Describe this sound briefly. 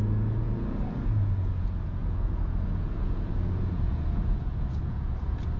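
Inside the cabin of a Mitsubishi ASX II, its 1.3-litre four-cylinder petrol engine runs under a steady low rumble of tyre and road noise.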